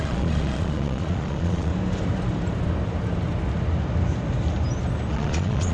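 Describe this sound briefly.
Bus engine running at speed with steady road and tyre noise, heard from a moving vehicle.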